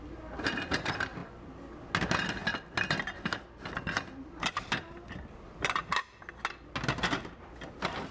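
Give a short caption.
Metal egg-bread baking moulds clattering against each other and the aluminium sheet tray as they are set down and shuffled into rows: a run of sharp clinks and knocks, coming in quick clusters.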